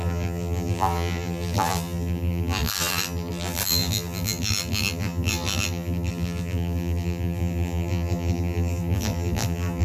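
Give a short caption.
Metal tongs tossing and serving a lettuce salad: rustling leaves and a few sharp clinks of tongs and utensils against the bowl and plate, over a steady low hum.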